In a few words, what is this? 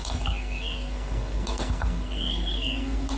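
computer keyboard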